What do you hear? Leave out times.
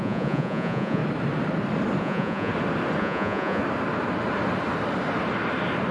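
Boeing 747 jet engines at taxi power.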